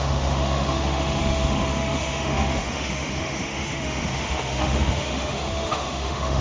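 Vermeer tracked mini skid steer's engine running steadily as the machine works a brush pile, with a steady high whine over the engine note.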